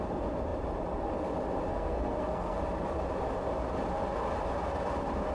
Jefferson Park, Chicago, IL, USA - CTA Blue Line train from Jefferson Park to Addison
Part of my morning commute on a Blue Line train beginning at Jefferson Park CTA station, through Addison station. Each station on this excerpt sits in the meridian of Interstate 90, known locally as the Kennedy Expressway.
Tascam DR-40.